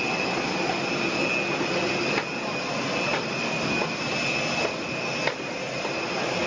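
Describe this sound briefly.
Jet turbine whine on an airport apron: a steady high tone over a rushing hiss.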